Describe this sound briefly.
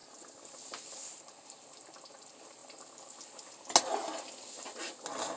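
A metal serving spoon scraping and clinking against a pot as chicken and gravy are scooped out.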